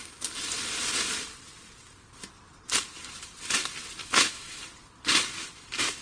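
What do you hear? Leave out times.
Leafy undergrowth rustling and tearing as weeds and stems are pulled by hand.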